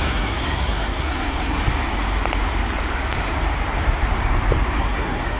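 Steady outdoor background noise: a deep rumble under an even hiss, with a few faint clicks about halfway through.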